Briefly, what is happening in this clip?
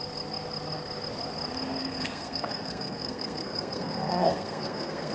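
Crickets chirring.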